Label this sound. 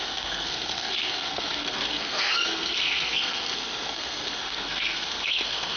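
insect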